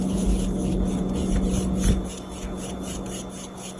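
Paintbrush stirring liquid dye on a styrofoam plate: faint rubbing strokes of the bristles, about five a second.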